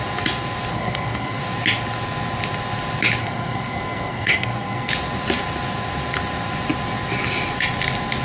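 Small snips cutting off branches of a model blossom tree: a string of sharp, separate snips, about one every second or so.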